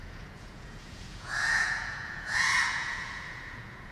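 A crow cawing twice, two harsh calls about a second apart.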